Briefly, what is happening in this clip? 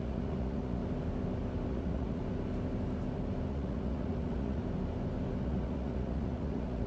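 Interior sound of a 2008 New Flyer D40LFR diesel transit bus under way: a steady engine and drivetrain drone with road noise, heard from inside the passenger cabin.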